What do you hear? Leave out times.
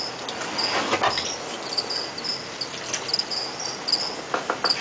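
A cricket chirping in short, high, repeated chirps.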